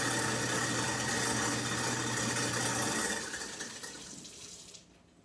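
Kitchen sink garbage disposal running with tap water, grinding pieces of orange, with a steady motor hum. It is switched off about two and a half seconds in, and the noise dies away over the next two seconds.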